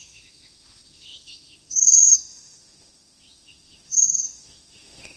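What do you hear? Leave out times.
Songbirds singing.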